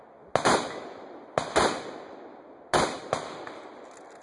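Rifle shots fired in quick pairs: three double-taps about a second apart, each sharp crack trailing off in a short echo.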